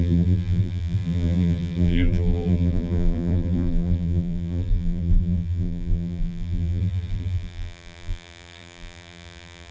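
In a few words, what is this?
golf club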